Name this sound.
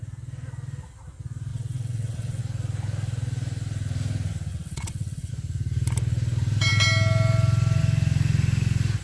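engine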